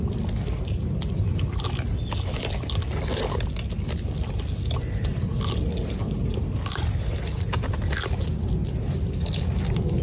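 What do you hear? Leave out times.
Sulcata tortoises biting and crunching chopped grass, leaves and green stems: an irregular run of crisp crunches and snaps over a low steady hum.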